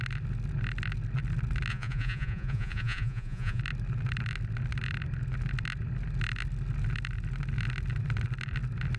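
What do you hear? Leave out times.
Steady wind rush and buffeting on an action camera's microphone while it rides with a bunch of road racing cyclists: a constant low rumble with a fluttering hiss above it.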